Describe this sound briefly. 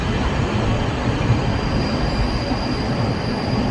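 Sagano Romantic Train rolling along its track with a steady rumble of wheels on rail.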